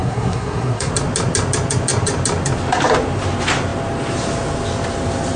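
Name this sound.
kitchen utensils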